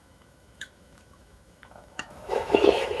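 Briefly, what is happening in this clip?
Close-miked eating of spicy cold noodles.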